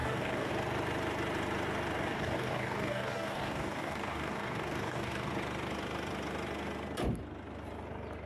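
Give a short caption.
Mercedes-Benz C220d's 2.2-litre four-cylinder diesel idling with a steady diesel clatter.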